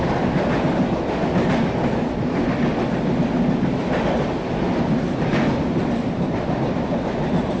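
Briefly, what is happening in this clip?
Mandovi Express passenger train running at speed through a tunnel, heard at an open coach door: a loud, steady noise of wheels on rail, with repeated clickety-clack as the wheels pass over rail joints.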